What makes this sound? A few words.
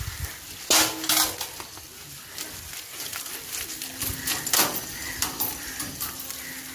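metal bowl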